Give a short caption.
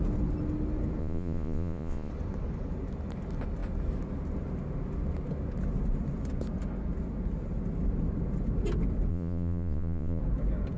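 Steady low road and engine rumble heard inside a moving car's cabin.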